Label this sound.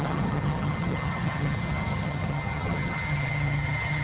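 jet engine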